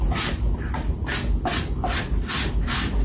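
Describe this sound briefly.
Banana plant stem being shredded by hand with a shredding knife.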